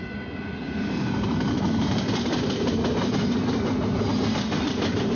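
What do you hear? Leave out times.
Freight cars of a mixed freight train rolling past close by, their wheels clacking over the rail joints in a continuous loud rumble that swells and eases as different cars go by.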